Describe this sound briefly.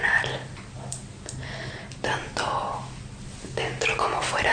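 A woman whispering in Spanish in short phrases with brief pauses, ASMR-style.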